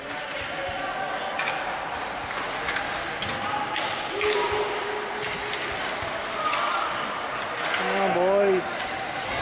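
Ice hockey play heard from the stands: sharp clacks of sticks and puck every second or so over a steady murmur of spectators. Raised voices call out about halfway and again near the end.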